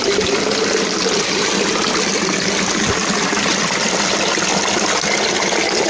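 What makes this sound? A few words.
stream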